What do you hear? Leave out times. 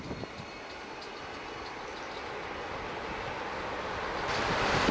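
Heavy trucks and cars passing on a road.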